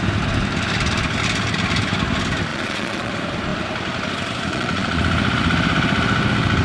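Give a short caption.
Single-cylinder diesel engine of a Kubota RT120 two-wheel tractor chugging under load as it pulls a trailer of rice sacks. The engine note runs on steadily.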